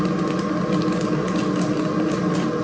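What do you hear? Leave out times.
Thin plastic produce bag crinkling in short clicks as fresh herbs are handled and pulled out, over a steady low hum.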